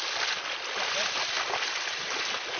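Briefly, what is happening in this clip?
Legs in waders sloshing and splashing through knee-deep lake water as a man wades out steadily, with a few sharp clicks before the splashing starts.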